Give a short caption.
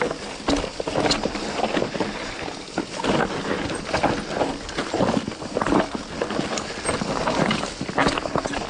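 Mountain bike clattering over a rough, rocky trail on a descent: a continuous run of irregular knocks and rattles from the bike as it jolts over stones, over the noise of tyres on loose rock.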